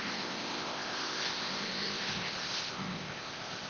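Steady hum of street traffic, with a low engine drone that comes and goes.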